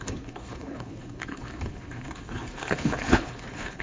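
Plastic fish bags and packing being handled in a cardboard shipping box: scattered crinkles and clicks, with a louder rustle about three seconds in.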